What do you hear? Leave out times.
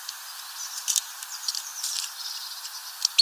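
Small birds at a plastic tray feeder: frequent sharp clicks and taps of pecking at seed.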